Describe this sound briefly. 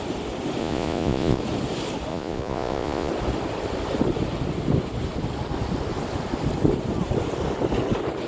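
Wind buffeting the microphone over choppy sea water, with waves splashing.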